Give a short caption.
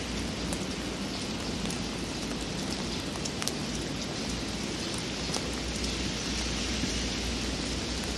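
Snow falling steadily through pine branches: an even hiss with a few faint ticks scattered through it.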